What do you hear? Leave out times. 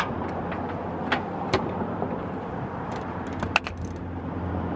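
Sharp metallic clicks and clinks from a socket wrench on a long extension with a 10 mm long-reach socket being fitted onto and worked on a bolt.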